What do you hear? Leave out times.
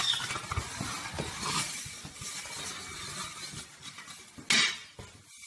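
A raccoon handling a push broom on a wooden floor.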